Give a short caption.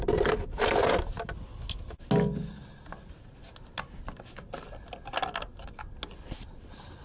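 Handling noise from servicing a chainsaw: scattered clicks, scrapes and knocks of plastic caps, the saw body and a plastic oil jug.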